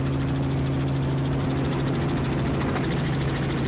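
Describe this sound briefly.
Loud, steady engine drone with a deep hum.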